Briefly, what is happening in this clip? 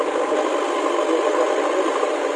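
Diesel engine of a JCB 3DX backhoe loader running steadily under load as it works its digging arm, a continuous clattering engine noise with no let-up.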